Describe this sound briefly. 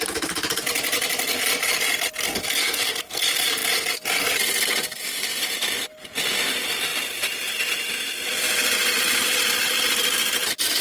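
A steel turning tool scraping and cutting into an irregular, out-of-round wood blank spinning on a wood lathe: a continuous rasping that keeps breaking off, as the edge meets and leaves the uneven wood.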